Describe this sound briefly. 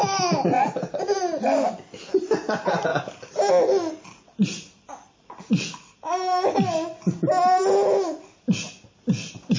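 Hearty laughter in repeated bouts.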